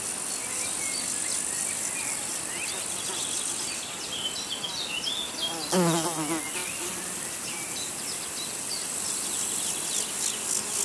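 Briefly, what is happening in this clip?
Meadow insects trilling in high, rapidly pulsing stretches.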